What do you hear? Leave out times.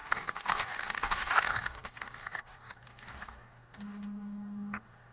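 Foil trading-card pack torn open and crinkled by hand.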